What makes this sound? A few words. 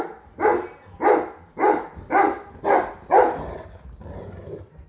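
dog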